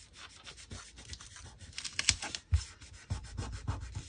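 Fingertips rubbing and pressing a paper sticker label down onto cardstock: quiet, irregular scratchy strokes that get a little firmer toward the end.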